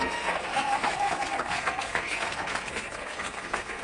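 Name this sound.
applause, plastic cups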